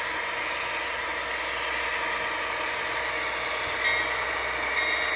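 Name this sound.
model train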